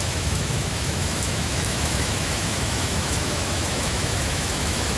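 Heavy rain pouring down: a steady, even hiss of downpour, with a few faint ticks of drops striking close by.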